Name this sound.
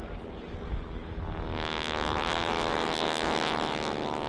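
propeller aircraft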